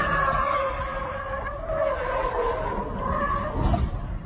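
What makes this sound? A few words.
car crash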